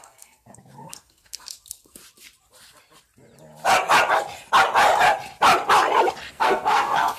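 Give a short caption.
A dog barking over and over in quick runs of short, sharp barks at a rooster squaring up to it.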